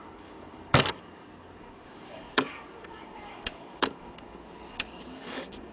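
Scattered sharp clicks and knocks of metal parts as an antique Willcox & Gibbs sewing machine is handled. The loudest is a double knock about half a second in.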